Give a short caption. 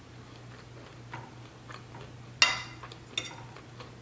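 Close-miked eating.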